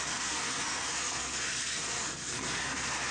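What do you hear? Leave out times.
Hot-water extraction wand spraying and vacuuming water off a tile floor: a steady loud hiss of suction.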